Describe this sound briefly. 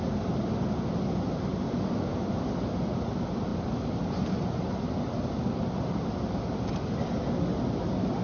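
Steady low rumble of background room noise in a large sports hall, with no distinct events.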